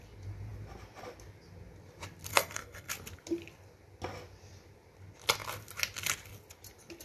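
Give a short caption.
Kitchen knife cutting green chillies into coarse pieces over a stainless steel grinder jar.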